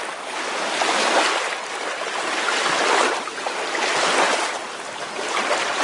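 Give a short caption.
Gentle surf breaking on a sandy beach.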